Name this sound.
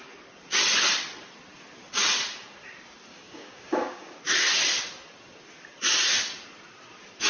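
hairspray can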